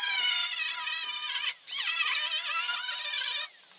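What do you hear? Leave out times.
High-speed handheld cut-off tool whining as it cuts into the car's sheet-metal quarter panel, its pitch wavering up and down as the wheel bites and frees.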